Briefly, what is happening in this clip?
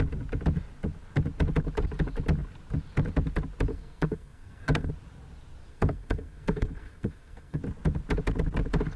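Computer keyboard typing: quick, loud key clicks with a thump to each stroke, coming in short runs with brief pauses between them.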